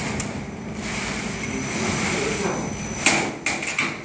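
Factory machinery on a flexible-duct production line, running with a steady din and a faint high whine. Sharp metal knocks come two or three times near the end.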